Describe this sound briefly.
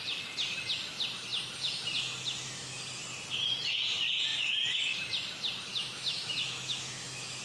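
Male scarlet tanager singing from the treetops. About four bouts of short, hoarse, burry phrases, like a robin with a sore throat, come with brief pauses between them.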